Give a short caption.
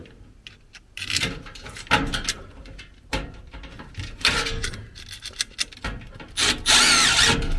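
Cordless power driver driving screws in short runs, with clicks and rattles of handling between them.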